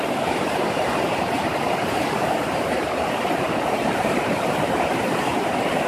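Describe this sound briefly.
Shallow mountain river rushing over a rocky bed: a steady, even rush of flowing water.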